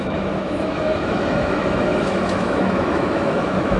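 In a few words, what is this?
tram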